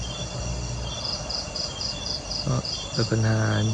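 Night insects, likely crickets, calling: several steady high trills, with a pulsed high chirp repeating about five times a second from about a second in.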